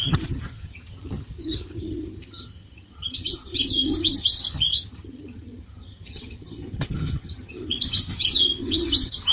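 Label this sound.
goldfinch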